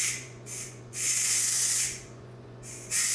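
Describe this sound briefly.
Ninja Foodi pressure cooker venting steam through its pressure-release valve with a loud hiss, the manual release of pressure after cooking.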